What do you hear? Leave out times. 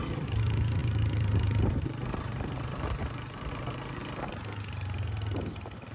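Motorcycle engine running under way on a dirt road, with wind and road noise.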